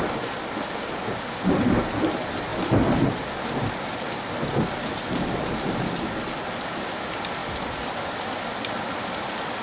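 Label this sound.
thunderstorm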